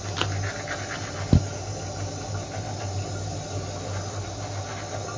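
Toothbrush scrubbing teeth: a soft, quick rasping over a low steady hum, with a couple of small sharp ticks, the louder about one and a half seconds in.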